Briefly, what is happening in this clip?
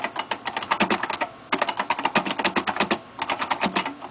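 IBM Model M buckling-spring keyboard (part 59G7980, made by Lexmark in 1993) being typed on quickly: a dense run of sharp clicks, one for each keystroke.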